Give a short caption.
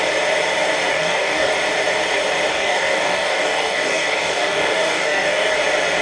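Coleman 168K kerosene pressure table lamp burning, its vaporizing burner giving a steady, intense hiss of pressurized combustion.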